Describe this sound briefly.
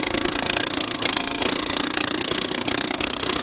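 Engine of the vehicle towing a sled, running steadily.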